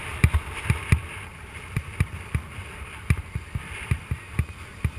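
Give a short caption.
Snowboard sliding and carving down soft, slushy spring snow.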